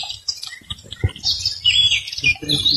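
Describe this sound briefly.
Small songbirds chirping and singing in quick, varied phrases, faint.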